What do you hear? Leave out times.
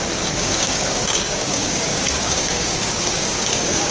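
LEGO Great Ball Contraption modules running together: a steady, dense rattling patter of small plastic balls rolling and dropping through the Technic mechanisms, with scattered sharper clicks.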